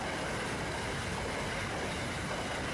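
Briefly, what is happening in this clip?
Wagons of an iron ore freight train rolling past at close range: a steady, loud, continuous noise of steel wheels running on the rails.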